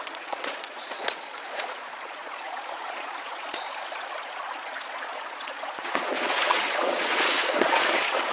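Shallow stream running over rocks, with two brief high whistles early on; from about six seconds in, feet splash loudly through the water as someone wades up the creek.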